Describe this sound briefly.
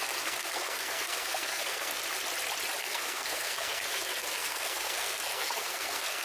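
Shallow brook water splashing and gurgling over rocks in a small cascade, a steady rushing sound.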